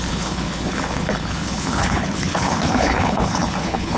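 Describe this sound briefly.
Ford Ranger engine running steadily at low revs, heard from inside the cab while the truck drives over a rough four-wheel-drive track.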